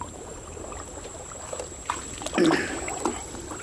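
Shallow pond water sloshing and lapping as someone wades or moves through it, with small splashes and one louder splash a little past halfway.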